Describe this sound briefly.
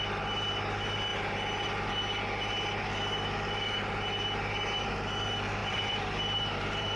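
Dongyang T553 tractor's diesel engine running steadily while pulling a moldboard plow through a wet rice paddy. The engine is not labouring, since the plow is well set. A fast, high-pitched beeping repeats over the engine.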